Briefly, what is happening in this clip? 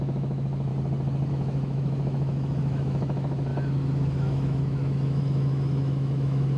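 Light helicopter's engine and rotors running steadily in flight, heard from inside the cabin as a loud, even drone with a strong low hum.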